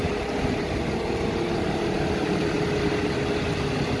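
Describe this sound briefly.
A parked flatbed tow truck's engine idling steadily.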